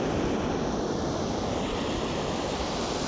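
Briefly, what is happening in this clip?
Steady rushing of a creek riffle, with wind rumbling on the microphone.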